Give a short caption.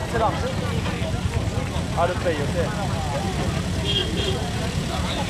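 Small vintage farm tractor engines running slowly as they pass, a steady low drone, with people chattering over it.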